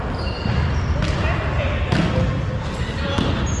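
A few sharp thuds of a volleyball being bounced or hit on a hardwood gym court, over a steady murmur of voices in a large echoing hall.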